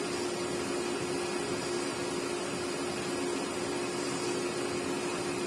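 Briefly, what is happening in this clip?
Nakamura-Tome TMC 15 CNC turning center running its live-tool function: a steady machine hum.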